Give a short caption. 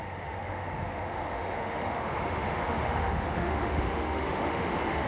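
c2c electric multiple-unit passenger train passing close by on the rails: a rumble that builds as it approaches.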